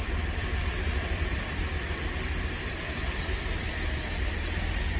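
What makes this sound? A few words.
diesel locomotive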